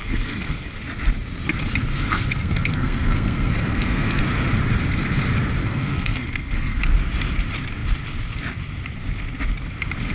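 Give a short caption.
Skis sliding and carving over packed groomed snow: a continuous scraping hiss with frequent short louder scrapes as the edges bite in turns, and wind buffeting the camera microphone as a low rumble.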